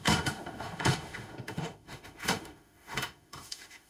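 Hand-cranked die-cutting and embossing machine being turned, feeding a sandwich of acrylic cutting plates and dies through its rollers to cut cardstock in one pass. A few irregular knocks and clicks, the loudest just after the start, with quieter scraping between.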